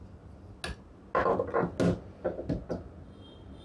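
Plastic and metal tripod parts clicking and knocking on a glass tabletop as the Osaka OS 550 tripod's phone holder is taken off its head and set down. The clicks come as a quick flurry a little over a second in, then a few lighter ones.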